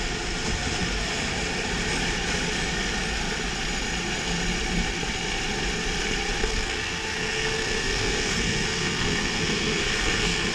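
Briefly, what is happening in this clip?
Racing kart engine running hard at speed, heard from a camera mounted on the kart, as a steady loud mechanical buzz without a break.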